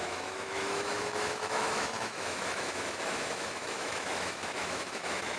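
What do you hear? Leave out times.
Sport motorcycle engine cruising steadily with wind noise.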